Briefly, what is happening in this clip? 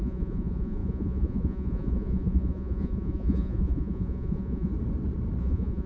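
Steady low rumble inside the cabin of a Boeing 737 MAX 8 airliner, heard from a passenger seat.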